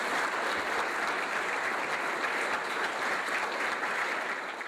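Audience applauding, a dense steady clapping that begins to fade near the end.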